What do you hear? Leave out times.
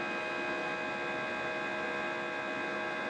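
Cabin noise of an Airbus A321 climbing after takeoff: its CFM56-5B turbofan engines running steadily at climb thrust, an even rushing noise with several steady tones humming through it.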